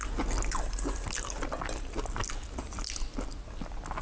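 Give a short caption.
Close-miked chewing and slurping of lo mein noodles, with many short, irregular wet mouth clicks.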